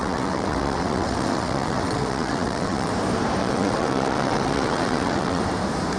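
Class 143 Pacer diesel railbus approaching slowly, its diesel engine running with a steady rumble and wheel noise, slowly getting louder as it nears.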